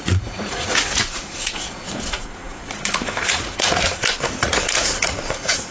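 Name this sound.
packaging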